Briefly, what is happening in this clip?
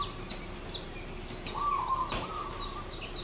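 Many small birds chirping in quick short calls.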